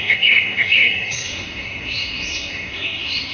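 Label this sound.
bird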